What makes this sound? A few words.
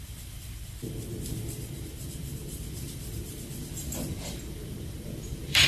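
makeup brush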